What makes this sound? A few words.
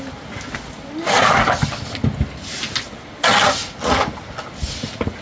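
shovel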